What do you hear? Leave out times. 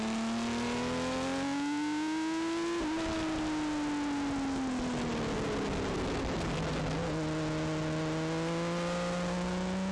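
Honda CBX motorcycle engine running hard on the open road, its pitch climbing under throttle and falling away again several times as the rider accelerates and rolls off through the bends, with sharp breaks in the note at the gear changes or throttle closures.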